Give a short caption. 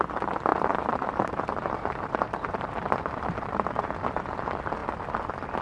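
Steady rain falling on a river's surface: a dense, even hiss of countless small drop impacts.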